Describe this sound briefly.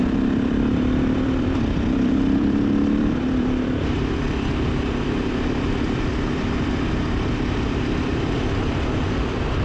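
KTM 520 dirt bike's four-stroke single-cylinder engine running under way. Its pitch rises and falls several times as the throttle is worked.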